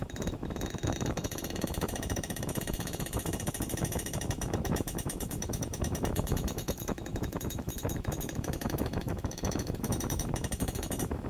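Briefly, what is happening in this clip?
Pneumatic air hammer rattling rapidly and steadily against an aluminium engine crankcase, tapping the old paper gasket loose for removal, with a high whine over the hammering.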